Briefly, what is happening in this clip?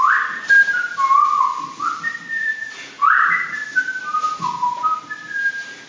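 A short whistled tune of quick stepped notes, ending in a few sliding whistles.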